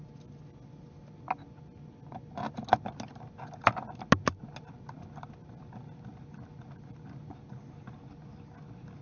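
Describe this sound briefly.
Metal clinks and sharp knocks from hand-reassembling a cast-iron bench vise: its screw and sliding bar handle being fitted and moved.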